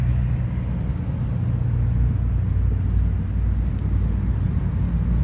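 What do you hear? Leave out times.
Dry leaf litter rustling and crackling in short bursts as a hand picks small mushrooms off the forest floor.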